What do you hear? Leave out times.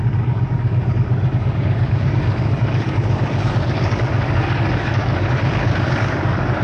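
Diesel freight locomotives working hard up a steep grade, a steady low engine drone.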